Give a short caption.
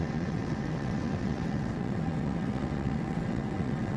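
Helicopter in flight: a steady drone of turbine engine and rotor with a constant high whine above it, unchanging throughout.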